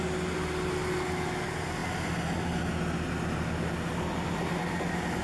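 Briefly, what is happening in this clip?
Class 166 diesel multiple unit departing.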